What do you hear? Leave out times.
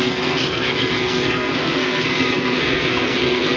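Case IH 1620 Axial-Flow combine running while harvesting corn, its corn header taking in the rows: a loud, steady machine drone with a constant-pitch hum under it.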